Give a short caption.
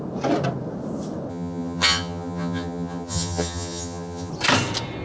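Small hammer tapping on the steel hitch of a walk-behind tractor while a potato digger is coupled on.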